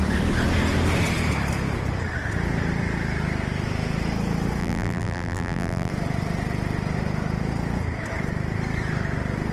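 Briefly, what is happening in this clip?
Go-kart engine running hard on the track, heard from onboard the kart.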